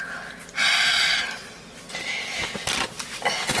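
Close-up movement and handling noise: a short breathy rush of noise about a second in, then two short sharp knocks near the end.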